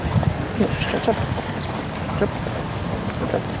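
Hoofbeats of a grey horse trotting on sand arena footing, soft knocks with a word of coaching between them.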